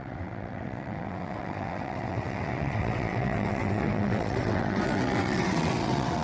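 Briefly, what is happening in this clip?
Road traffic on a city street.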